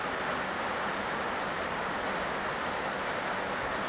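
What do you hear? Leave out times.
Heavy rain falling steadily on a road surface: an even, unbroken hiss with no thunder.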